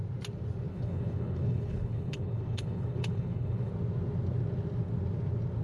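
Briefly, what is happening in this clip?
Car driving along an asphalt road, heard from inside the cabin: steady engine and tyre rumble.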